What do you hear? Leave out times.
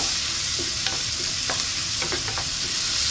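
Chopped onion, tomato and Chinese cabbage sizzling in oil in a nonstick frying pan, stirred with a wooden spatula. Scattered scrapes and taps of the spatula against the pan sound over the sizzle.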